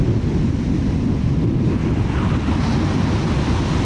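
Wind buffeting the microphone in a steady low rumble, over the wash of ocean surf.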